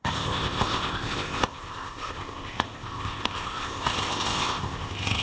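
After a brief silence, road noise from a bicycle ride starts suddenly: steady wind and traffic rush, with a sharp click roughly every half second.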